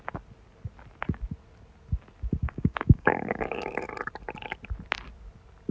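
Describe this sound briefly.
Digestive gurgling from a belly recorded close up, stirred by hot sweetened tea during constipation: scattered short pops and clicks.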